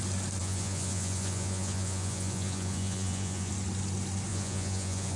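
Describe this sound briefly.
Schezwan sauce and onions frying in oil in a wok.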